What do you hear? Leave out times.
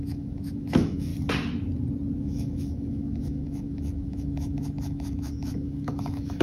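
Graphite pencil scratching across drawing paper in many quick short strokes, over a steady low hum.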